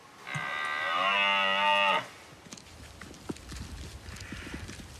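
A red deer stag bellowing once, a rutting roar held for under two seconds at a steady pitch. After it come faint, scattered thuds of red deer hooves trotting on turf.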